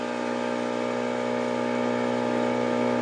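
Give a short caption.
A boat's engine running steadily, with a steady hum.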